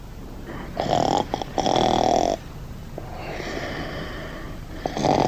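A man snoring in his sleep: a few snores in a row, with a softer one in the middle.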